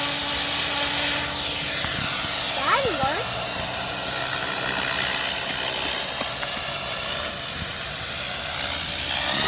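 Align T-Rex 500 electric RC helicopter flying, its steady high whine from motor and drivetrain over the whir of the rotor blades; the whine rises in pitch near the end.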